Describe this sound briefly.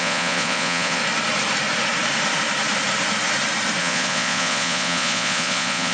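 Fendt 312 Vario tractor's four-cylinder diesel engine running steadily under load while pulling a pneumatic seed drill through the field at working speed.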